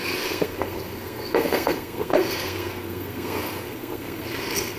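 A cat batting at and biting a feather wand toy: a few quick soft taps and rustles about a second and a half to two and a half seconds in, over a faint quiet room.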